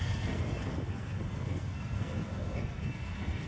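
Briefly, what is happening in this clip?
Two GE Dash-9 diesel locomotives running, a steady low engine rumble.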